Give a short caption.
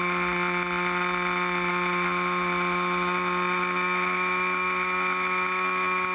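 Remote-control float plane's motor and propeller running in flight, picked up by a camera on the plane: a loud, steady whine of several tones whose pitch dips slightly now and then as the throttle eases and returns.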